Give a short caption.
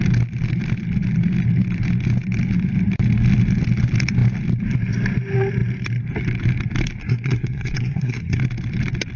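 Mountain bike riding fast over a rough forest dirt trail, with a steady low rumble of wind and ground noise on a bike-mounted action camera's microphone and frequent sharp clicks and knocks from the bike rattling over bumps.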